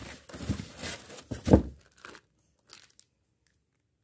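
Clear plastic bag crinkling and rustling as a washing machine hose sealed in it is handled, loudest just before two seconds in, then tailing off to a few faint rustles.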